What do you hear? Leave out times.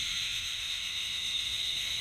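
Zipline trolley pulleys rolling along a steel cable.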